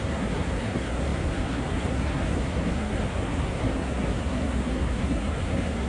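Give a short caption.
Steady rush of a fast-flowing stream pouring over a small waterfall and rapids.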